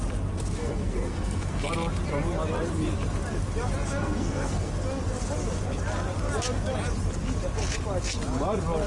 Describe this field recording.
An icecream vendor roaming around the 'Fields of Wonder' (Поля чудес) at Zhdanovichi market